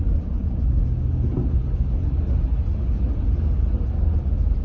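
Steady low road and engine rumble heard inside a moving car's cabin as it drives along a rain-soaked, flooded highway.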